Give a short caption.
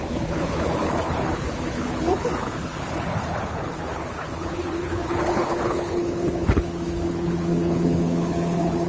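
Outboard jet motor pushing a jet sled through shallow river water: a steady engine hum under the rush of water and spray along the hull.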